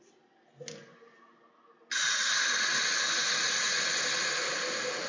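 Water poured into a freshly TIG-welded metal pipe, hissing and sizzling into steam as it hits the still-hot weld. The hiss starts suddenly about two seconds in and carries on steadily, easing slightly, after a faint knock about a second in.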